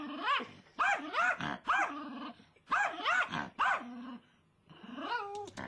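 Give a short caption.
Pet dog barking excitedly at a squirrel it has spotted, in quick runs of several barks with short breaks between the runs.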